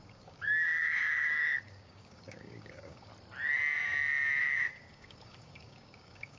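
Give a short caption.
Male toad's breeding call.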